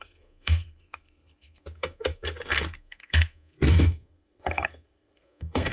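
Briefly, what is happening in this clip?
Irregular clunks, knocks and clicks of a Bosch GSH16 demolition hammer's metal housing and gearbox cover being handled and set down on a workbench during reassembly after greasing.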